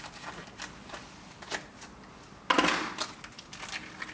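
Small clear plastic parts bag and paper sheets crinkling and rustling as hands handle a resistor and capacitor, with scattered small clicks and a louder rustle a little over halfway through.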